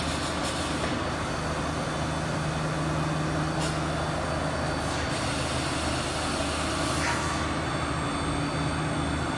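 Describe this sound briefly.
Steady hum and drone of an HDPE/LDPE blown-film extrusion line running, with motors and winder turning and a few faint high whines on top. Several short hisses break in.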